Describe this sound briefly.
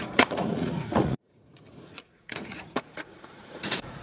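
Skateboard wheels rolling on concrete, with sharp clacks of the board.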